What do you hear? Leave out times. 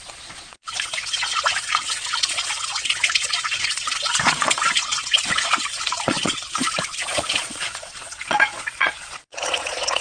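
Water trickling and splashing, with scattered sharp knocks, in stretches that cut off abruptly.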